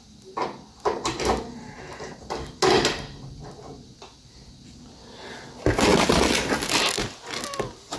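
A ceiling fluorescent light fixture being handled by hand: scattered light clicks and knocks, with one sharp snap about two and a half seconds in. Near the end comes about a second and a half of rustling.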